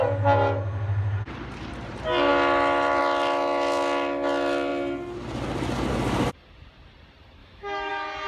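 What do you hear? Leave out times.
A string of train horn blasts from several different trains, one after another: multi-note chord horns sounded in long and short blasts, one falling in pitch as the train passes.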